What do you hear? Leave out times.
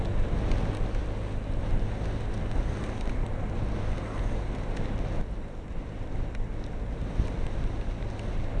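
Heavy wind buffeting on a tiny camcorder microphone inside a motorcycle helmet, as a Honda PCX125 scooter rides at road speed, with a steady low rumble of the ride underneath.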